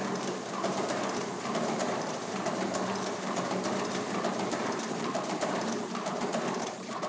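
A 1950s Rotafix 88 hand-operated stencil duplicator being cranked, its mechanism giving a steady, dense clicking rattle.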